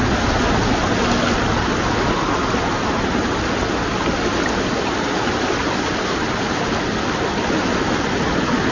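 Steady wash of a rushing mountain river, the Gallatin's current running over its rocky bed.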